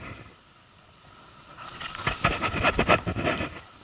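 Baitcasting reel being cranked while playing a hooked red sea bream, giving a rapid rattling, clicking run about two seconds in.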